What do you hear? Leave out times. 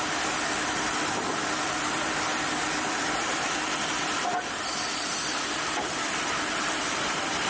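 A woodworking machine running as it cuts slots into the ends of wooden boards.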